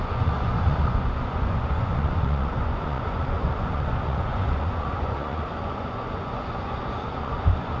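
Outdoor street ambience: a steady low rumble with a faint steady hum, and one short low thump near the end.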